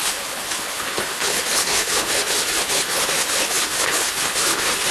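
Paper rubbed back and forth over wet paper in quick repeated strokes, several a second, starting about one and a half seconds in, with a few small taps: mopping up leftover coffee-and-tea dye.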